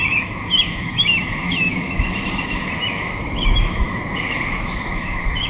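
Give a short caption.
Small birds chirping and trilling repeatedly over a steady high-pitched drone.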